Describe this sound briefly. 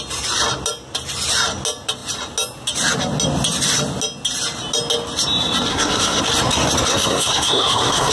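Thin masala gravy sizzling and bubbling hard on a hot flat griddle.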